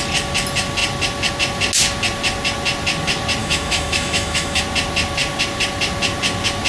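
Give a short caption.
Handheld 3D pen feeding ABS filament.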